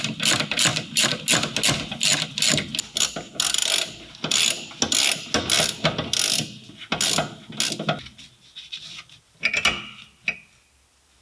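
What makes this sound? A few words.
ratchet wrench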